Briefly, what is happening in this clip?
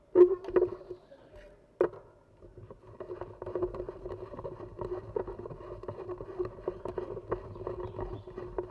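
Thin bamboo strips creaking and crackling in dense small ticks as they are wound and pressed tight into a coiled bamboo cup form.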